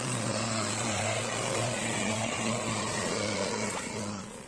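Off-road 4x4 jeep's engine working hard under load as it climbs a steep dirt slope, held at a steady high note, fading near the end as the jeep moves off.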